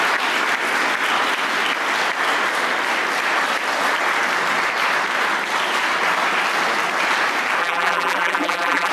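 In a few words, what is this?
applause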